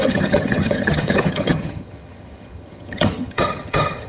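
A stand mixer's balloon whisk, worked by hand, stirring cake batter in a stainless steel bowl to mix in baking powder: a quick run of light clicks and scrapes of wire on metal that stops about two seconds in. A few sharp clicks follow near the end.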